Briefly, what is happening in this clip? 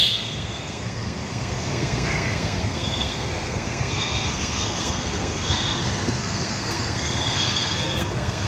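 Steady road traffic noise.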